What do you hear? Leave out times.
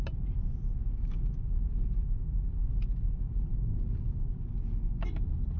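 Steady low rumble of a 2022 Mitsubishi Xpander Ultimate CVT on the move, engine and tyre-on-road noise heard from inside the cabin, with a few faint clicks.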